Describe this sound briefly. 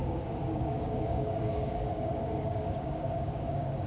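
MTR East Rail Line R-Train electric multiple unit braking into a station, heard from inside the car.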